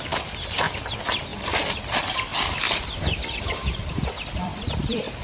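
Footsteps crunching on dry leaf litter, irregular crackles, with a run of short, falling bird chirps in the second half.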